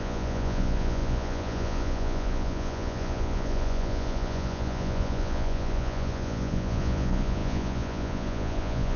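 Steady rushing of wind over the microphone on a moving ferry's open deck, over a constant low hum from the ship's engines.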